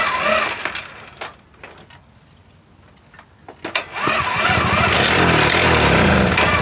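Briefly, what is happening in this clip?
Jawa Babetta moped's small two-stroke engine being pedal-started from cold.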